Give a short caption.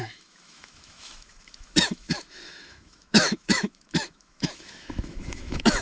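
A man clearing his throat.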